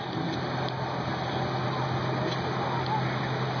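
An engine running steadily with an even low hum, over open-air background noise.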